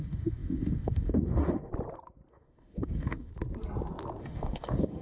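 Water rushing and gurgling over a submerged camera, with many small crackles and knocks from a swimmer's movement. It drops away for under a second about two seconds in, then comes back as splashing and sloshing as the camera reaches the surface.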